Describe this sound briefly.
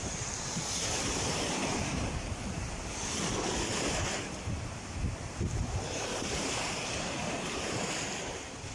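Small waves breaking and washing up a dark sand beach.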